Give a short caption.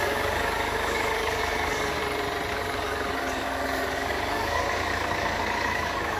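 Clark forklift's engine running as the truck drives and steers with a load of pallets.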